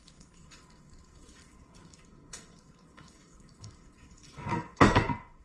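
Mexican chicken spaghetti being scraped with a wooden spoon out of a metal pot into a glass baking dish: faint wet slipping and soft ticks of the noodles and spoon, then a loud scraping clatter about five seconds in and a shorter one just before the end.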